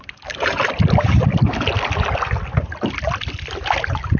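Water lapping against the hull of a wooden boat, a low, uneven rumble that thickens about half a second in, with a few faint knocks.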